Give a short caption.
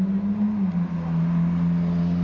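A Ferrari Roma's twin-turbo V8 running as the car drives off.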